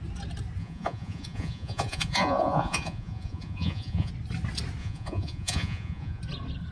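Small metallic clicks and clinks as new ceramic front brake pads and their clips are fitted into a Nissan Sentra's caliper bracket, with one sharper, ringing clink about two seconds in. A steady low hum runs underneath.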